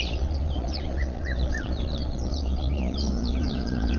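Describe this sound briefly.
Small birds chirping and calling over a low outdoor rumble.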